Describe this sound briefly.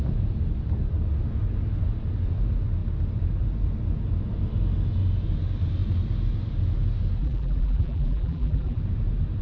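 Steady low rumble of road and engine noise inside a moving car, with a fainter hiss of tyres on the wet road that swells a little now and then.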